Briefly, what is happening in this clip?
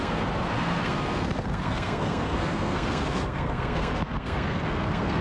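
Wind buffeting the microphone of a Kawasaki Ultra 310 jet ski running at speed through ocean chop, over the steady drone of its engine and the rush of water and spray.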